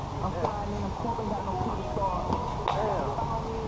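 Players' voices in an outdoor basketball game, broken once about three seconds in by a single sharp, ringing impact of the basketball, the loudest sound here.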